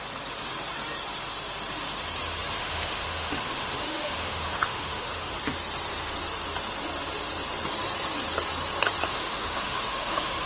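Sliced onions, green chillies and whole spices frying in ghee and oil in an aluminium pot, a steady sizzle throughout. A few light clicks come as a spoon scoops ginger-garlic paste from a plastic tub and drops it into the pot.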